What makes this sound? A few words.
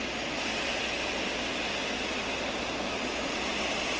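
jet engine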